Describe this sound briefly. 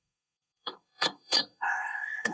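Tapping on a tractor hydraulic pump housing with a metal tool to break it loose: a run of sharp metallic clinks.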